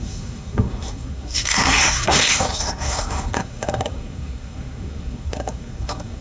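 A page of a paperback picture book being turned: a burst of paper rustling about two seconds in, followed by a few fainter rustles as the page is smoothed down.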